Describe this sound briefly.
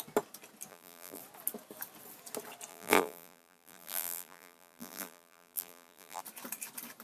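Eating sounds: a person chewing and smacking mouthfuls of rice eaten by hand, with fingers mixing and scooping rice on a stainless steel plate. Irregular soft clicks and rustles.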